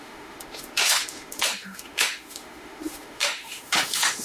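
Stiff, glossy Panini Prizm trading cards being flipped through by hand: a run of short, sharp clicks, one card snapping past the next, irregularly spaced and starting about a second in.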